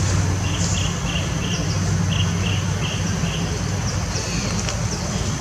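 Outdoor ambience of insects: a steady high-pitched drone with a run of short chirps, about three a second, in the first half. A steady low hum lies underneath.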